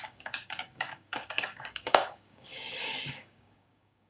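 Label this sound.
keyboard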